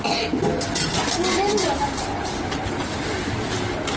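A few sharp metallic knocks in the first second, one ringing briefly, from a lidded stainless-steel pot being handled on a tiled floor. Voices murmur in the room around it.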